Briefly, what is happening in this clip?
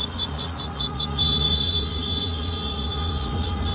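A convoy of motorcycles and maxi-scooters riding along a road with engines running, with held horn tones and a rapid high-pitched beeping over the engine noise.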